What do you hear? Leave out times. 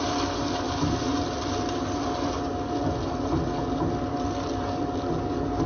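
Masala paste sizzling and frying in a pot while a silicone spatula stirs yogurt into it, with a steady hum underneath.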